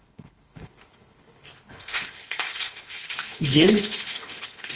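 Packaging being handled: a dense run of crinkling and clicking, close to the microphone, starting about one and a half seconds in and stopping just before the end, with a short low sound sliding up and down about two-thirds of the way through.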